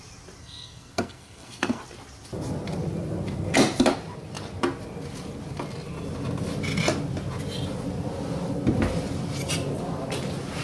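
Plastic clicks and clatter from a car's rear light cluster being handled and pulled away from the body, with a scattering of sharp knocks. From about two and a half seconds in there is a steady rough rustle of handling.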